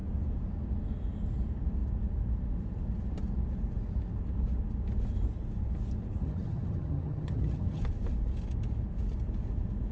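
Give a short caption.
Steady low rumble of a vehicle's engine and tyres, heard from inside the cabin while it drives slowly along a road.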